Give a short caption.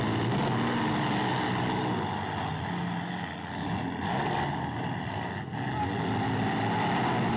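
Demolition-derby trucks, vans and SUVs running hard in the arena: several engines revving up and down over and over.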